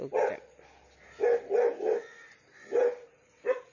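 A dog barking, about six short barks at uneven intervals.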